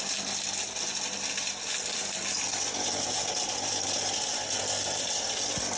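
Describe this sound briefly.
Heavy-duty 2 HP mixer grinder running steadily: a low motor hum under a loud, dense whirring hiss.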